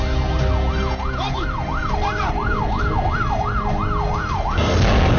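A siren wailing up and down in a fast yelp that quickens as it goes, over a low rumble. About four and a half seconds in, a loud rush of noise takes over.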